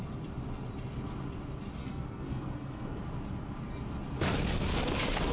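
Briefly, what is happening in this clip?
Steady engine and road rumble inside a vehicle's cab.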